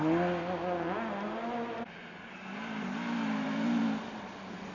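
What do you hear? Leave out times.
Rally car engine driven hard on a snow stage, its pitch climbing and dropping with each gear change.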